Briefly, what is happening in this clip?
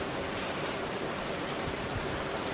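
Steady background hiss of the recording, an even rushing noise with a faint low hum under it and no speech.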